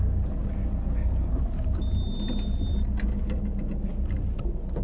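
BJ 5000 EX electric jigging machine winding its line up from depth with a steady low hum, giving one high beep about a second long about one and a half seconds in. A few sharp ticks, the loudest just after the beep.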